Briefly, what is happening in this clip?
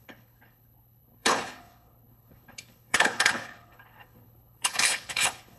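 Steel hand tools, a 13 mm wrench and ratchet, clinking and tapping against the car's metal suspension parts while the sway bar end-link screws are undone. The clinks come irregularly, several with a brief metallic ring.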